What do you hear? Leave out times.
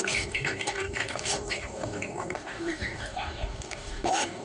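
A spoon scraping and tapping against a sieve while a ground green-coriander mixture is pressed and washed through it, with liquid dripping into the bowl below; a series of short scrapes and clicks.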